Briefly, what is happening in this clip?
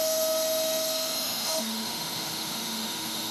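Compact router mounted as a CNC spindle, running at high speed as its bit mills a truss rod channel into a wooden guitar neck blank: a steady whine over cutting noise.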